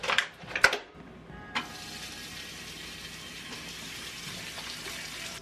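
Two sharp knocks, then pieces of meat sizzling steadily in a hot frying pan on an electric stove; the sizzling stops abruptly near the end.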